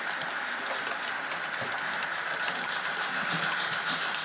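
Model train wagons rolling past on the track with a steady hiss and a fine rattle of small clicks from the wheels and couplings.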